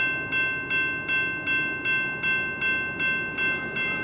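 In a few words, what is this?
crossing bell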